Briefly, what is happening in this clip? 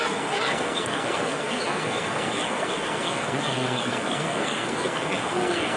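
Steady rush of flowing river water.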